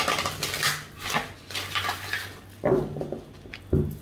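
A deck of oracle cards being shuffled by hand: a quick run of papery clicks and rustles, then a single knock near the end.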